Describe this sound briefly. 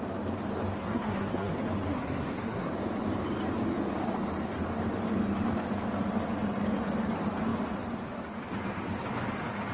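Model trains running on a model railway layout: a steady noise of the locomotives' small electric motors and wheels rolling along the track.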